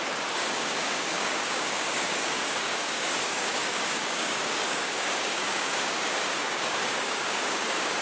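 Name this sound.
dam spillway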